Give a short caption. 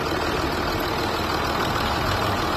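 Jaguar XF engine idling steadily, heard with the bonnet open.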